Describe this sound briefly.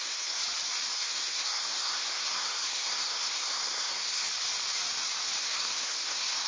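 15 mm rocket motor burning ball-milled black powder in a static test.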